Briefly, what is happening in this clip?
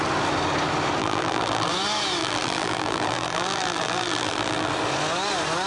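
County 1124 tractor's diesel engine running steadily at working revs while its log crane operates.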